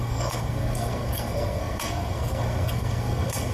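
Metal crutch tips tapping on the pavement as a man walks on crutches with one leg held up, a sharp tap about every second and a half, over a low steady hum.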